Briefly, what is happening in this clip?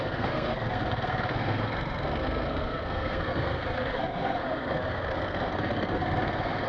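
Yamaha Factor 150 motorcycle's single-cylinder four-stroke engine running as the bike is ridden, its pitch wavering up and down with the throttle over a steady rush of noise.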